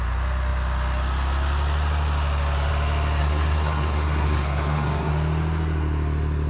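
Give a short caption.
Tractor engine running steadily under load, pulling a plough.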